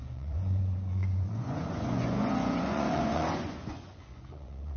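Rock-crawling Jeep's engine running at low revs, then revving up hard for about two seconds in the middle as it climbs over boulders, before dropping back to a low drone.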